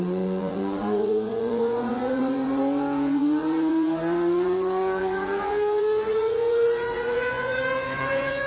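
Kawasaki ZX-25R's 250 cc inline-four engine making a full-throttle pull on a chassis dynamometer, its revs climbing smoothly and steadily into a very high-pitched wail. The pitch peaks just before the end and begins to fall as the throttle closes.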